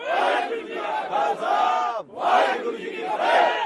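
A group of soldiers shouting a war cry in unison, several long, loud shouts one after another.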